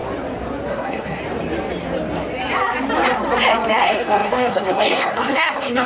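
Several women's voices talking over one another in a room, a low murmur at first that swells into lively chatter about halfway through.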